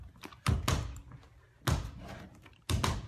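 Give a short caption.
Carpet knee kicker being bumped with the knee.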